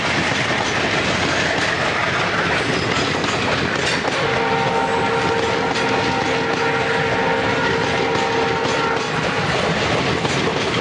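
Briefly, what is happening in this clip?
Indian Railways ALCo diesel locomotive hauling an express passenger train past, its engine growing louder as it approaches.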